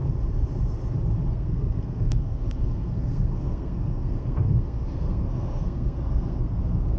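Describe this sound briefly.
Road noise inside a moving car: a steady low rumble from the engine and tyres.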